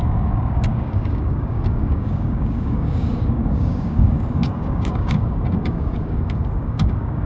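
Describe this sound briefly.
A steady low rumble with many small, sharp clicks and a few brief rustles as hands work nylon lock nuts onto the studs of a mud flap in a car's wheel well.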